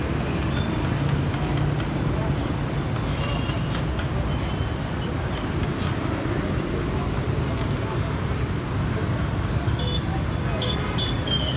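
Steady low rumble of street traffic, with people talking in the background.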